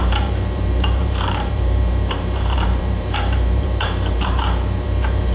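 Thread-chaser file scraping across the damaged threads on the end of an ATV spindle: irregular light metallic clicks and scrapes, two or three a second, as it dresses out burrs from the cross-threaded threads.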